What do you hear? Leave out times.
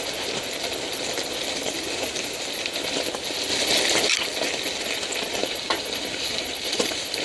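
Mountain bike tyres rolling and crunching over a gravel path, a faint steady hiss.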